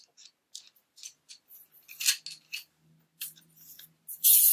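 Telescoping monopod being handled: a string of small clicks and snaps from its lock clamps and sections, with a louder scrape about two seconds in and a longer scraping rush near the end.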